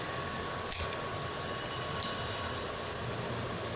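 Plastic Lego pieces handled and pressed together, with one sharp click about a second in and a smaller click a little after two seconds, over a faint steady high hum.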